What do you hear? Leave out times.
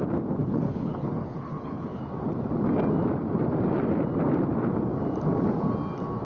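Wind buffeting the microphone: a loud, uneven low rumble that swells and falls.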